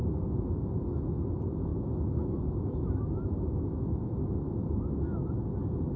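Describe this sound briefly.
Steady cabin drone of an Airbus A320-family airliner in cruise, its jet engines and rushing airflow heard from inside the cabin at a window seat.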